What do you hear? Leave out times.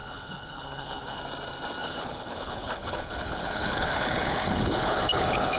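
Electric motors and propellers of a small radio-controlled aircraft whining, the pitch rising and falling again and again as the throttle changes.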